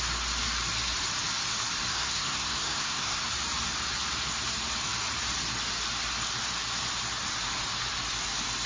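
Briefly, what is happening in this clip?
Sliced garlic, onions and chili frying in a dark sauce in a wok with a steady sizzle.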